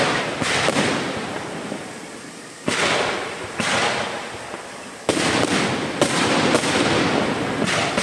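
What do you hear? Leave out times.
Aerial firework shells bursting overhead: about ten sharp bangs in clusters, each trailing off slowly as it echoes away.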